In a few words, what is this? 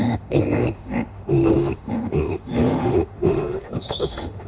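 pig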